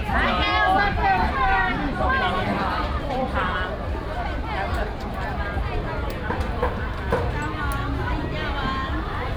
Zhongshan Rd., Toufen City - vendors peddling
vendors peddling, Traditional Markets area, traffic sound, Binaural recordings, Sony PCM D100+ Soundman OKM II
Miaoli County, Taiwan, 30 August, 10:24